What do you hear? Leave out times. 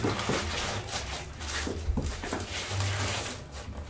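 Cloth rustling and rubbing as hands work a patient's head and neck on a padded chiropractic table.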